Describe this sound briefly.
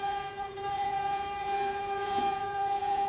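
CNC wood router spindle whining steadily while its cutter mills grooves into a wooden panel, the loudness wavering as it cuts.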